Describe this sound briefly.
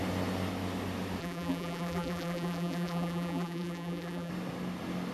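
Chiltern Railways Class 165 Turbo diesel multiple unit pulling away from a stop.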